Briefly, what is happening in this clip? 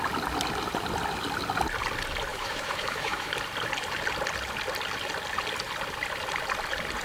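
Shallow rocky stream running steadily, with scattered small crackles from a wood fire.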